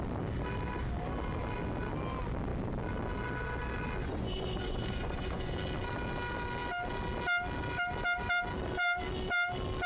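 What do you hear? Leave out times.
Car horns honking in celebration.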